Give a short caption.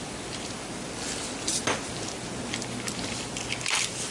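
Scattered small clicks and taps from a screwdriver and the plastic parts of a Canon EOS 60D's top cover, as the screw holding the power switch's contact brush is tightened.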